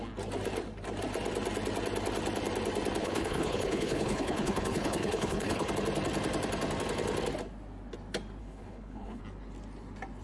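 Janome 393 sewing machine running at speed while stitching a rolled hem through a hemmer foot, with a fast, even rhythm of needle strokes. It starts about a second in and stops abruptly with about two seconds to go, followed by a single click.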